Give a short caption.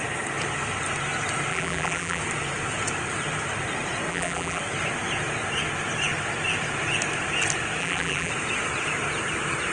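Steady outdoor background noise with a low hum.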